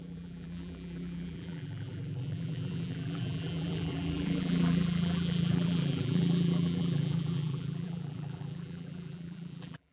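Motor vehicle engine running, growing louder to a peak in the middle and then fading, as of a vehicle passing close by; the sound cuts off suddenly near the end.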